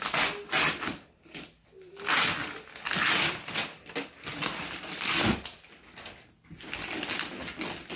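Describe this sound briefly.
Wrapping paper being torn and crumpled off a gift box by hand, in irregular rips and crinkles.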